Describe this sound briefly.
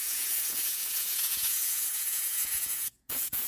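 Compressed-air blow gun blowing dust out of a chainsaw's flywheel fan.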